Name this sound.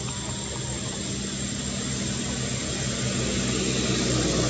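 engine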